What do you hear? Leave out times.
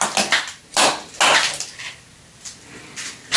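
Footsteps crunching and scraping over debris on a littered floor, in three uneven stretches separated by pauses.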